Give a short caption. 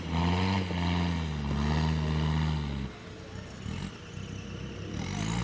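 Land Rover Discovery TD5's tuned five-cylinder turbodiesel revved hard again and again under heavy load as it churns through deep mud on 37-inch mud tyres. Each rev rises steeply in pitch, and several break off abruptly. In a quieter stretch a thin whistle falls in pitch.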